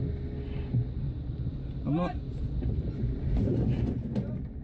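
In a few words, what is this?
vehicle engine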